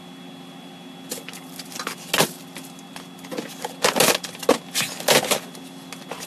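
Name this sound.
tools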